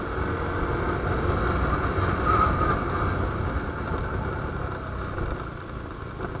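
Honda Wave 125 underbone motorcycle's small single-cylinder four-stroke engine running as it rides along, with a steady low rumble that grows quieter over the last few seconds.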